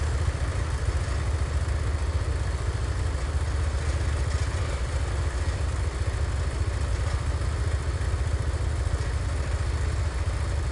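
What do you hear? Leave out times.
Garden tractor engine idling steadily, a constant low running sound with no change in speed.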